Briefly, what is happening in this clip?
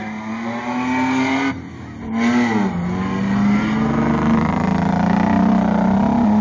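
Off-road 4x4 race truck engine running hard at high revs under load.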